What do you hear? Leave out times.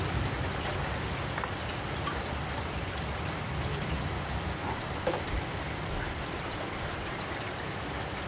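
Heavy rain falling steadily in a thunderstorm downpour, with a few close drops striking sharply.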